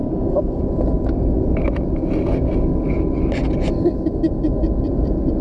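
Vehicle driving along a rutted dirt track, heard inside the cabin: engine and tyres make a steady low rumble, with scattered light clicks.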